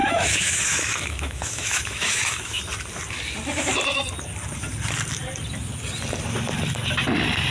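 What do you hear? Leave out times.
Goats bleating: about five quavering calls spread out.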